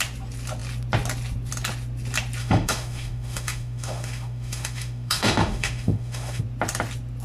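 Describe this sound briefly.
Wire potato masher pressing boiled potatoes in a glass bowl.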